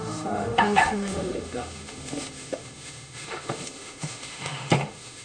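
Cumin seeds sizzling and popping in hot oil in a nonstick pan, stirred with a silicone spatula. A louder knock comes about four and a half seconds in as the pan is shifted on the glass cooktop.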